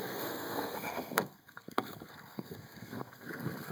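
Wind rushing over the microphone, with a few sharp knocks and clunks from the plastic kayak as a person stands and shifts about in it; the loudest knock comes about one and a half seconds in.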